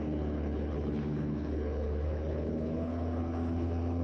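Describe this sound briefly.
Raket 120 two-stroke kart engine running under changing throttle, its pitch rising and falling with speed.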